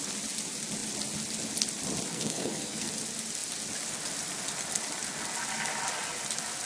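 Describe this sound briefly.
Freezing rain and pea-sized hail falling in a thunderstorm, heard as a steady fine hiss with many small ticks.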